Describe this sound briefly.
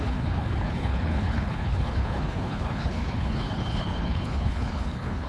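Steady low rumble of distant vehicles.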